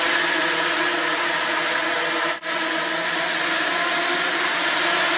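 A swarm of nano quadrotors flying together, the many small rotors making a dense, steady whirring buzz with several held pitches. The sound drops out for an instant about two and a half seconds in.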